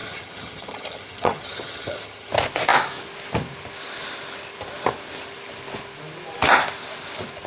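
Eggplants and a kitchen knife handled on a wooden cutting board: irregular knocks and taps a second or two apart.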